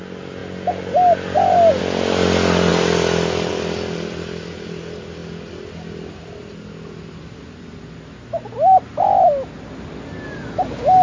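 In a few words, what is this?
dove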